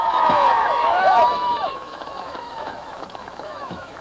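Crowd in the stands cheering and yelling, many high voices overlapping. It is loudest over the first two seconds, then dies down.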